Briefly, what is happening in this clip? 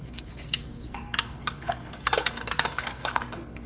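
Small metal piece clinking and knocking against a plastic bowl as it is washed and scrubbed with a brush in water, with splashes.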